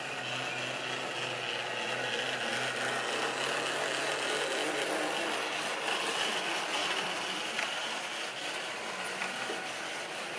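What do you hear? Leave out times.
Model railway locomotive running along the track with a train of wagons: a steady motor whir and the running of wheels on rails.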